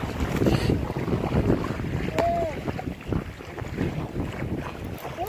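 Wind buffeting the microphone, an uneven, gusty rumble.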